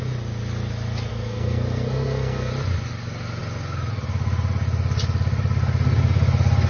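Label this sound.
motorcycle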